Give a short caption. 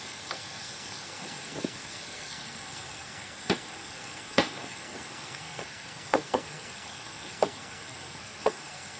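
Blows of a hand tool on wood during building.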